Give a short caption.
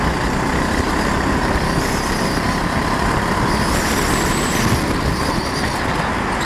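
Go-kart engine running at racing speed, its pitch repeatedly climbing as the throttle opens out of the corners, over a steady rush of wind noise on the onboard microphone.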